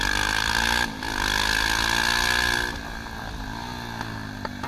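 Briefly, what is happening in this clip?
Motorcycle engine heard from on board while it is ridden hard around a track, the revs climbing and dropping several times through shifts and corners. A rushing hiss comes and goes in stretches.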